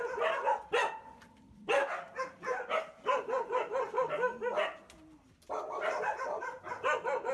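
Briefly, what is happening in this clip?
Dogs barking and yelping in long runs of rapid calls, broken by short pauses.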